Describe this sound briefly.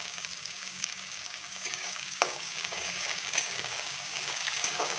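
Sliced onions sizzling in hot mustard oil with cumin in a metal kadai, with a steady frying hiss. A metal spatula stirs them, scraping and tapping the pan now and then.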